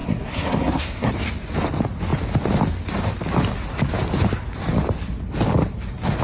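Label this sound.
footsteps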